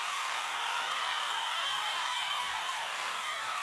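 Dense audience applause of a crowd clapping, steady throughout.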